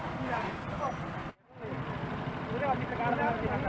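Several people talking at once over motorcycle engines running at idle; the sound drops out abruptly for a moment about one and a half seconds in, at a cut in the footage.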